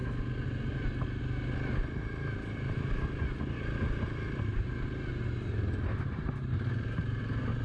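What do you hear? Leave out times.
A Suzuki KingQuad ATV's single-cylinder engine running along at trail speed, the throttle rising and easing a little. Small knocks and rattles come from the machine bouncing over the dirt track.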